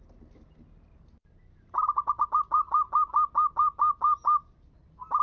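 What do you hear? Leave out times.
Zebra dove (perkutut) cooing.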